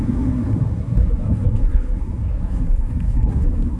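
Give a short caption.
Car engine running at a steady speed, heard from inside the cabin over a low road rumble.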